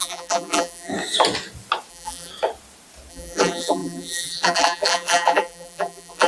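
A spanner turning the bolt of a soil-pipe clip to tighten it: a run of light, irregular metallic clicks and taps.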